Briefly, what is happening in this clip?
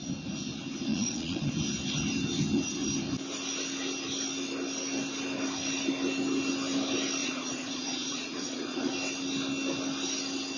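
Homemade gas-cylinder forge running: a steady rushing roar from the fire and its air feed while a cleaver blade heats in its mouth.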